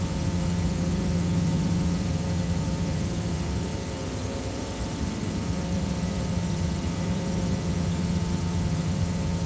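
Steady electrical mains hum with an even hiss: a constant buzz with no other sound over it, the noise floor of an old film transfer rather than any sound from the scene.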